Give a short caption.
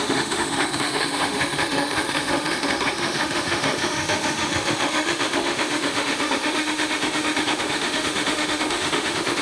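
Universal washing-machine motor belt-driving a tumble-dryer drum at high speed.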